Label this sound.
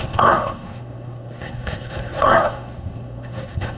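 knife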